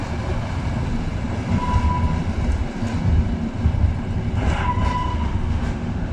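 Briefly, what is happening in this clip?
Freight train of open wagons rolling past and drawing away: a steady wheel rumble with clatter from the rails, easing slightly as it goes.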